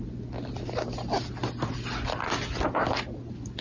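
Paper rustling and light taps as the pages of a picture book are turned and the book is handled, the loudest rustles in the second half, over a faint steady low hum.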